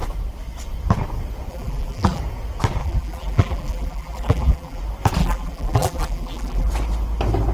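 Basketball dribbled on an asphalt court: about ten sharp bounces at an uneven pace, with a gap near the end as the ball goes up for a shot. A steady low rumble lies beneath.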